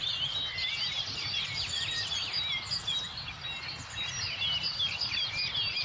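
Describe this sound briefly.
Morning chorus of several songbirds singing at once: a dense, overlapping mix of high chirps and trills, with a faint low rumble underneath.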